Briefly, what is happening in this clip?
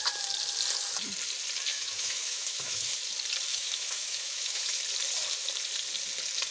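Fish pieces frying in hot oil in a pan: a steady sizzle with scattered sharp pops.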